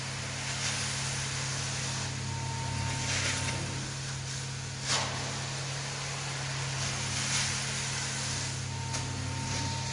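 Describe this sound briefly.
Hot-water carpet extraction: the steady drone of the extraction machine's vacuum pulls through the wand as it sprays and sucks solution from the carpet.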